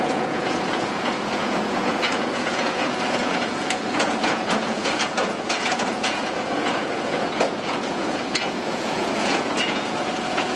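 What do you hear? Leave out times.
Several Hitachi Zaxis hydraulic excavators working a pile of demolition rubble: diesel engines running with a faint hum, under a continual clatter and crunching of concrete debris being broken and moved.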